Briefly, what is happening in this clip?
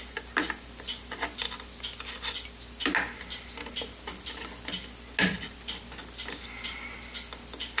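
Scattered sharp clicks and taps of small metal pen-kit parts being handled and fitted together on a wooden bench, a few louder single ticks standing out, over a steady low hum.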